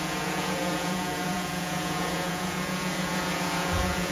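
Small camera drone hovering indoors, its propellers giving a steady buzzing hum, with a brief low rumble about four seconds in.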